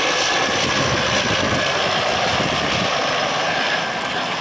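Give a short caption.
De Havilland Canada Otter floatplane's engine and propeller running at approach power, with a thin high whine over the propeller noise, gradually fading as the plane descends toward the water to land.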